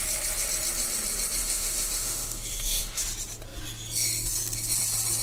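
Soft handling of plastic jars of powdered herbs and a plastic measuring cup as powder is tipped out, with brief scratchy rustles about two and a half and three and a half seconds in.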